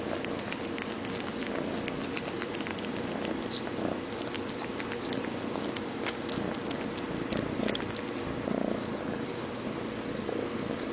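Kitten purring steadily while suckling on a fleece blanket, with many small clicks of sucking. Two louder bumps come about two-thirds of the way through.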